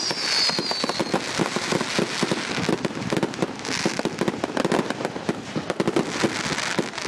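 Consumer firework cakes firing in a finale barrage: a dense, unbroken run of crackling pops and reports. A whistle falling in pitch fades out about a second in.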